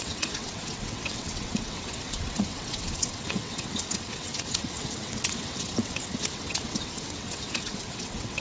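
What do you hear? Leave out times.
Steady rain, with many close drops striking a hard surface as sharp, irregular ticks over an even hiss.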